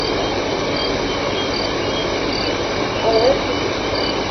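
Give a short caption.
Crickets and other insects chirping at night.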